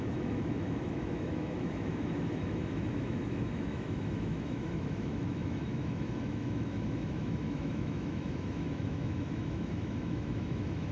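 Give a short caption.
Airliner's wing-mounted jet engines and rushing air heard from inside the passenger cabin during the climb after takeoff: a steady low rumble with a faint, even whine over it.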